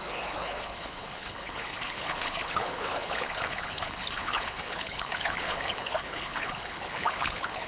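Gentle water lapping and trickling at a river's edge, with many scattered small clicks and ticks, a few sharper ones about three and a half and six and a half seconds in.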